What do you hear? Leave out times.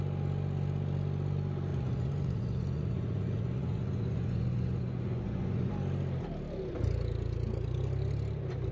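Diesel tractor engine running steadily at one fixed speed.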